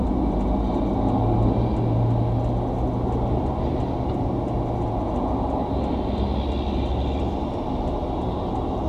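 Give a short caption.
Steady freeway traffic passing, a low rumble of tyres and engines.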